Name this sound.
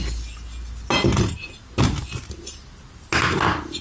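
metal parts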